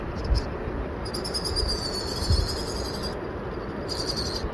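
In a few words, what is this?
insect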